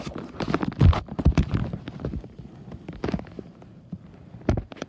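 Irregular knocks, bumps and rubbing from a phone being handled and turned over, hands and fabric brushing against its microphone. The loudest knocks come about a second in and again near the end.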